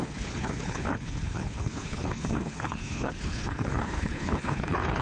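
A motorcycle riding at speed, its engine running under heavy wind buffeting on the microphone.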